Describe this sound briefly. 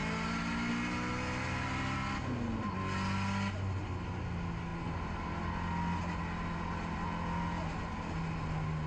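Nissan S13's turbocharged SR20DET four-cylinder engine driven hard on a lap of a race circuit, its pitch climbing as it revs up and dropping sharply at each gear change, several times over.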